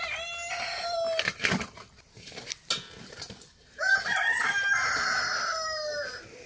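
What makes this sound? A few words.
rooster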